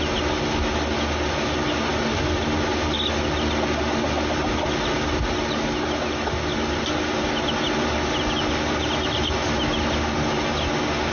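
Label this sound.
chick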